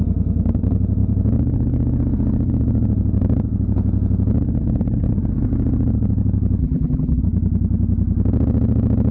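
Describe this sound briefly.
Triumph Scrambler 1200 XC's 1200 cc parallel-twin engine running under way.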